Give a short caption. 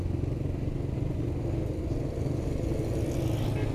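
A 125cc single-cylinder four-stroke motorcycle engine running steadily while the bike is ridden, heard from the rider's helmet with a steady rumble of road and wind noise.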